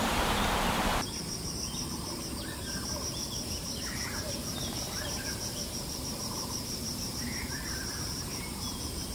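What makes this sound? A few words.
cricket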